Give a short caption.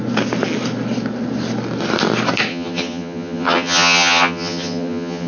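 A picture book's cover and pages being handled and turned.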